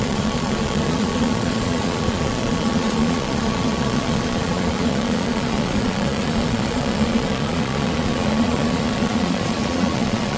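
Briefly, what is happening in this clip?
TIG welding a stainless-steel exhaust pipe joint: a steady hiss and hum from the arc and welder, with a faint steady whine above it.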